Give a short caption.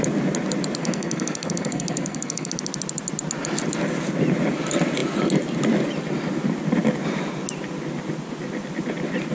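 Fixed-spool carp reel being wound in after a cast.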